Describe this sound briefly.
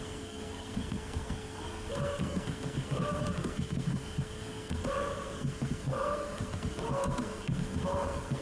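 Computer keyboard being typed on in irregular bursts of key clicks.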